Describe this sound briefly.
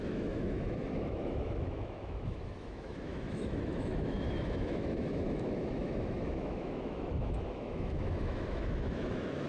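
Ocean surf breaking and washing up the beach in repeated swells, with wind buffeting the microphone.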